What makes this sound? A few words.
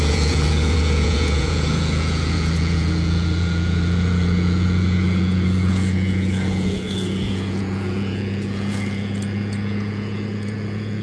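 vehicle engine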